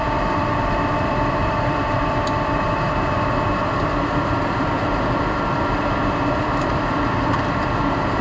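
Steady machinery drone in a printing pressroom, with several constant hum tones held at an even level.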